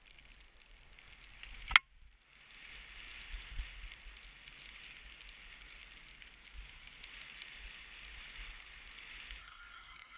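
Skis hissing over snow during a run, with gusty wind rumbling on the microphone. A sharp click about two seconds in is followed by a brief gap in the sound.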